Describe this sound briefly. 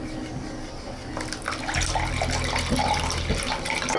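Whisk stirring and tapping against a glass bowl as water is poured in a thin stream from a glass measuring jug into rice-flour batter, a soft wet mixing and trickling sound with scattered small clicks of the whisk on the glass.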